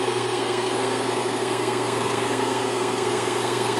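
Rice combine harvester's engine running steadily with its grain-unloading auger turning, a dense, even machine drone.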